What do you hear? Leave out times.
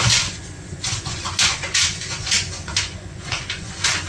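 Siamese cat scrabbling inside a plastic laundry basket: irregular scrapes, knocks and rustles as it paws and tugs at a fluffy toy bear through the basket's holes.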